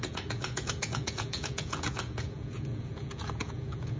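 A deck of tarot cards being shuffled by hand: a fast run of crisp card clicks for about two seconds, which then thins out to scattered clicks.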